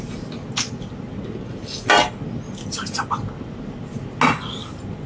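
Cutlery clinking against a plate: two sharp, ringing clinks, about one and a half seconds in and again about two seconds later, with a few lighter taps and clicks between them.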